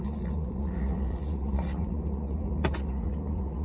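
Steady low hum of a car inside its cabin, with faint chewing of a crispy fried egg roll and a brief click about three seconds in.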